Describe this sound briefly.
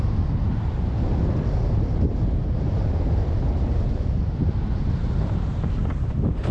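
Wind buffeting the microphone of a pole-mounted camera carried by a skier going fast downhill, mixed with the hiss of skis on snow.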